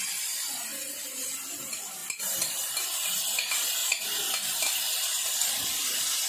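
Marinated beef steak sizzling on a hot grill pan as spiced marinade is poured over it. Metal tongs scrape and click against the plate and the pan a few times.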